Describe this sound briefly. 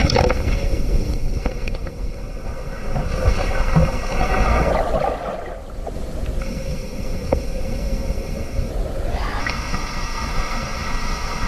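Water rushing over a small rocky waterfall into a pool.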